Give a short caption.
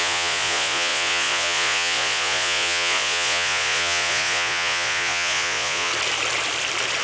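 Fast-flowing floodwater rushing in a steady, even wash.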